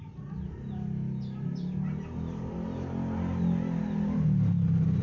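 A motor vehicle engine running and growing steadily louder as it approaches, with a few short bird chirps in the background.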